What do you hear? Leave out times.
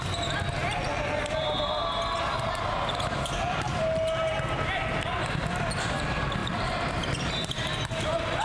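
Busy volleyball tournament hall ambience: many voices and shouts echoing across the courts, volleyballs being struck and bouncing, and short high referee whistle blasts several times.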